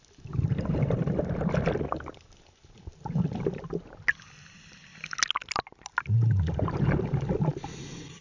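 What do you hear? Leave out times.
Scuba regulator heard underwater.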